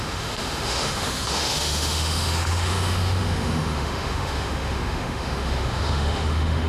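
Street traffic: a steady low engine rumble with road hiss, getting louder about one and a half seconds in.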